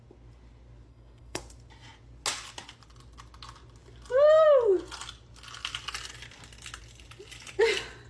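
A few sharp taps and knocks as an egg is cracked against a head, with a toddler's drawn-out rising-then-falling voiced cry about halfway through, the loudest sound, and a short sharp gasp near the end.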